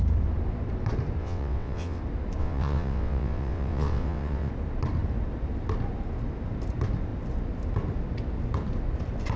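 Basketball bouncing on a concrete court as it is dribbled, about nine sharp bounces at an uneven pace.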